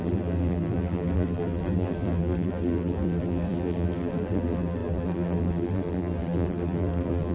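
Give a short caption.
Freight train cars, covered hoppers and tank cars, rolling past with a steady rumble and clatter of steel wheels on the rails.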